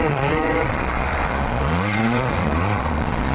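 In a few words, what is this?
go-kart engine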